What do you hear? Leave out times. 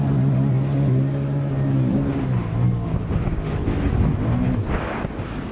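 Sea-Doo Spark Trixx jet ski's three-cylinder Rotax engine running hard at speed. Several times the engine note drops and climbs back as the throttle is eased and reapplied through turns. Water spray and wind hiss along with it.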